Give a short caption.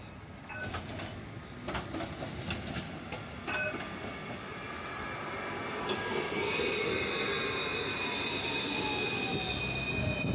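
Yarra Trams C1-class (Alstom Citadis) light-rail tram arriving at a platform stop: its motor whine falls in pitch as it brakes, with high-pitched squealing from the wheels on the rails. A few sharp clicks come early.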